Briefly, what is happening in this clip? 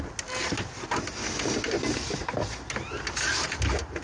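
Irregular clicks, knocks and rattles of hands and tools working on a car engine as the fuel rail and its injectors are pulled off the plastic intake manifold, with a couple of louder clattering stretches.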